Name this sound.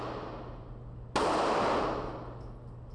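revolver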